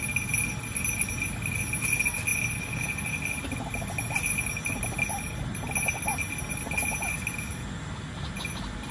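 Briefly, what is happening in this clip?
Outdoor wildlife sounds in a flooded thicket.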